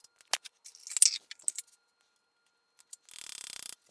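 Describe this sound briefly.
Light metal clicks, taps and scrapes as a hex key and a small lever handle are worked into a hub on a Bridgeport Series 1 milling machine's head.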